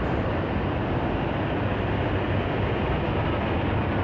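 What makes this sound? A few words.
jet airliner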